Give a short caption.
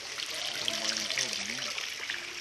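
Steady trickling of running water.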